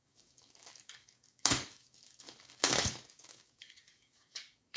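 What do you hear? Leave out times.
Clear plastic poly bag crinkling and tearing as it is opened by hand and a T-shirt is pulled out. The sound comes in irregular bursts with several sharp, loud crackles.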